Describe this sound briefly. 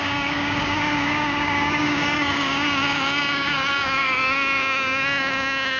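Several radio-controlled racing boats running flat out: a steady, high engine buzz made of several overlapping pitches that waver slightly as the boats race.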